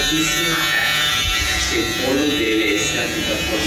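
Electric hair clippers buzzing steadily as they run through a young boy's short hair, with a soft voice partway through.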